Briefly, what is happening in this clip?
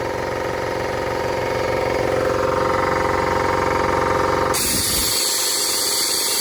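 Handheld die grinder with a small grinding stone running at high speed, grinding the edge of a carbon-fiber chassis plate.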